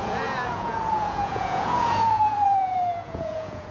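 Siren of a convoy escort vehicle wailing in two long downward glides, the second starting about two seconds in, over the noise of passing vehicles.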